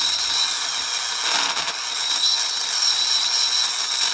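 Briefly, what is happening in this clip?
Universal motor from a vacuum cleaner running unloaded on 120 V AC at very high speed: a steady high-pitched whine over a rushing hiss of brushes and commutator. The armature is rubbing against the field poles, which the owner says is making the motor smoking hot.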